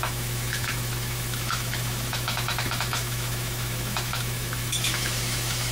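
Small plastic button clicks on a handheld P-SB7 spirit box radio as it is switched over to FM: scattered single clicks with a quick run of about eight in a row around the middle. A faint steady low hum sits underneath.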